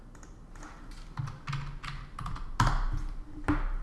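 Computer keyboard typing: scattered keystrokes, with the two sharpest strikes about three seconds in and near the end.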